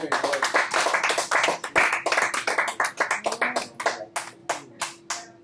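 Small audience applauding, dense at first and thinning out to a few scattered last claps near the end.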